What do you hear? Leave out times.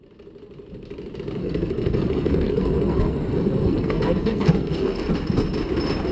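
Wooden roller coaster train being hauled up the chain lift hill.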